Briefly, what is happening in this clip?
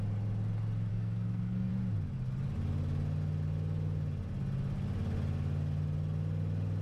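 1998 Damon Intruder motorhome's engine heard from inside the cab, pulling steadily as it accelerates onto the highway.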